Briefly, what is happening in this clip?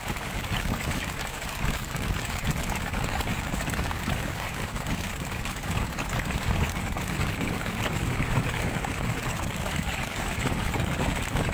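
Steady, hissing noise of water splashing and churning along the hull of a pole-and-line tuna fishing boat, with a low rumble from the boat underneath.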